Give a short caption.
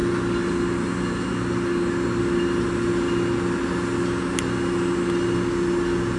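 Stationary Metrolink passenger train idling.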